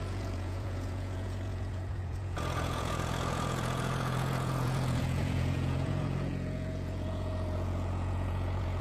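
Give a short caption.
New Holland 3030 tractor's three-cylinder diesel engine running steadily under load while pulling a seed drill.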